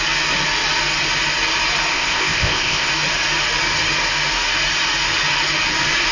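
Steady hiss of steam from a steam locomotive standing still.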